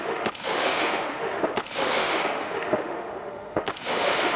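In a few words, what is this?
rifle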